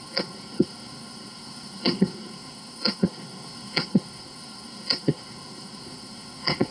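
Clicks of a computer pointer button while adjusting settings, most heard as a close press-and-release pair, roughly once a second, with a quick cluster of three near the end.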